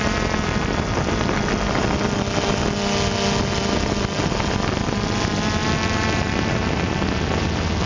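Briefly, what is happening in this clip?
DJI Phantom 2 quadcopter's electric motors and propellers in flight, a loud steady buzzing whine picked up by the onboard GoPro, its pitch shifting slightly now and then as the motors change speed.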